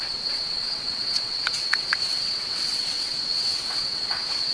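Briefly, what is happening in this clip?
Crickets trilling steadily in one unbroken high-pitched tone, with a few faint clicks or rustles now and then.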